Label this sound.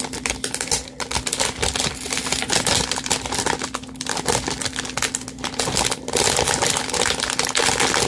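plastic bag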